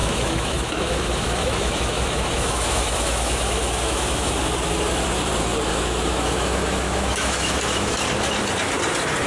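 Road traffic at an intersection: a vehicle engine idling with a steady low hum that stops about eight seconds in. Near the end comes a run of light clicks and rattles.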